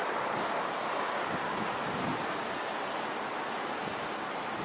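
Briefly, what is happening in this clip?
Steady rushing outdoor noise.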